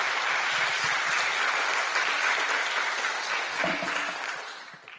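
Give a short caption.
Audience applauding.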